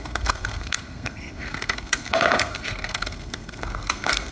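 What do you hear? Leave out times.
A knife blade cutting and shaving into a bar of soap, crisp crackling scrapes at an irregular pace as flakes break away and crumble onto the pile.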